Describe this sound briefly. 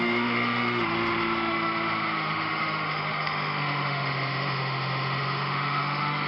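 Sport motorcycle engine heard from on board while lapping a race track.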